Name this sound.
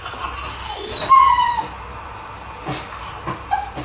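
dog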